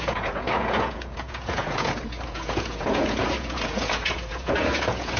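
An excavator's demolition grapple crushing and tearing a car body: irregular metal crunches, cracks and creaks, over a steady low drone.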